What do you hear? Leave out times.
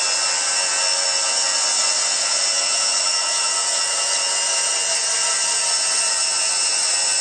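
Model steam turbine locomotive running along its track: the 60 mm single-wheel steam turbine whines at high speed over a steady hiss of escaping steam.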